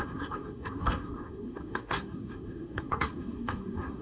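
Plastic DVD keepcase being handled and pried open by hand: scattered light clicks, taps and rubbing of fingers on the plastic.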